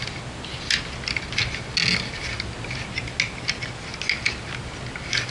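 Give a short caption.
Hard plastic parts of a Transformers action figure and its add-on upgrade piece clicking and clacking as they are handled and pressed together in an attempt to fit the piece. The clicks come irregularly.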